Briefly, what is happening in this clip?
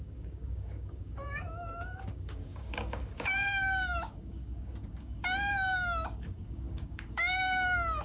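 Domestic cat meowing over and over, about fifteen short calls that each rise and fall in pitch.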